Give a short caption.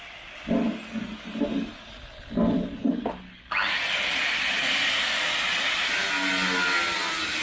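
Angle grinder with a cutting disc slicing through the metal casing of a Range Rover Sport SVR rear silencer.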